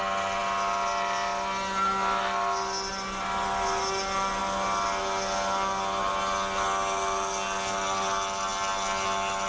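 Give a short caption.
500 W spindle on a 3018 desktop CNC router.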